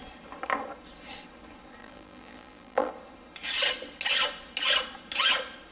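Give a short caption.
Hand file stroked across the milled edges of a metal block, deburring it.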